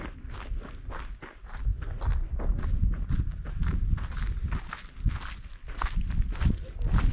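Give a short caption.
Steady crunching footsteps on a gravel and dirt road.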